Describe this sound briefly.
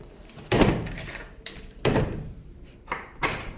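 A door's metal slide bolt being worked and the door handled: a series of knocks and rattles.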